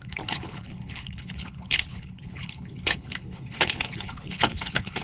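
Choppy sea water lapping and slapping against the side of a small wooden outrigger fishing boat, over a steady low rumble. A few sharp knocks come about two, three, four and nearly five seconds in.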